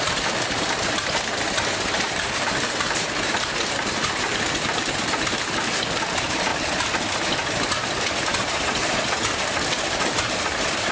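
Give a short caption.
Vintage stationary engines running steadily together, a Ruston & Hornsby engine nearest, in a continuous rapid mechanical clatter.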